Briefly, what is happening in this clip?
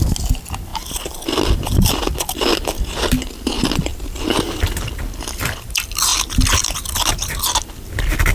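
Close-miked chewing and crunching of a mouthful of humidifier freezer frost. Crisp, dense crunches run throughout.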